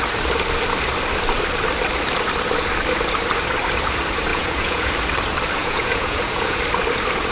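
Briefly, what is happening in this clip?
Small mountain stream flowing steadily with an even, unbroken rush of water.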